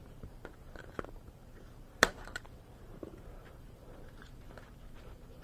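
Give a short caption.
Scattered clicks, rubs and crunches of gloved hands handling snow-covered maple sap mainline tubing and its support wire.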